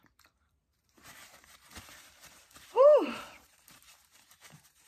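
Paper napkin rustling as hands are wiped clean, with a short, loud voiced exclamation about three seconds in whose pitch rises and then falls.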